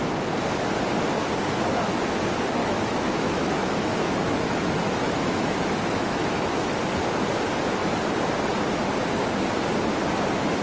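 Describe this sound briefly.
Flash-flood torrent of muddy water rushing down a town street, a loud, steady rush of water that does not let up.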